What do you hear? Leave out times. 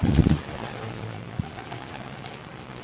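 Domestic pigeons cooing.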